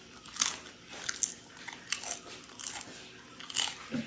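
Crisp fried kiping rice wafers crunching as they are bitten and chewed, a string of sharp, irregular crunches.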